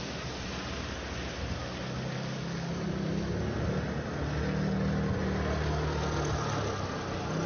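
A car driving past on a snow-covered street, its low engine hum swelling to a peak around the middle and rising again near the end.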